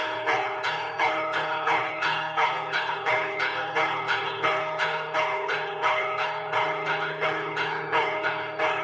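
Church bells ringing a fast, even peal of about three strikes a second, their tones ringing on between strikes.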